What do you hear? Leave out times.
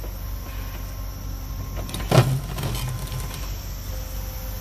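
Hydraulic excavator engine running steadily while it powers a Hydraram HPC-500 hydraulic pile breaker clamped on a square concrete pile.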